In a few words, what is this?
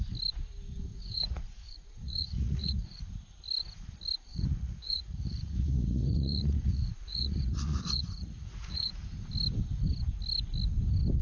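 cricket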